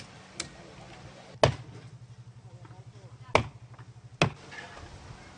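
Hammer blows on the log timbers: two light knocks near the start, then three loud, sharp blows spaced irregularly through the middle, over a low steady hum.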